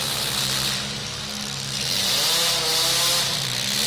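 Demolition derby car engines running loud and revving, the pitch wavering up and down.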